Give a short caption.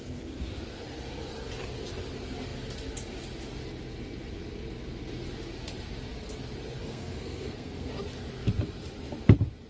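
Steady low hum of a parked van running, heard inside its cabin.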